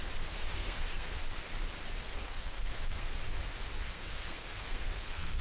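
Wind gusting across the microphone: an uneven low rumble that rises and falls, over a steady hiss.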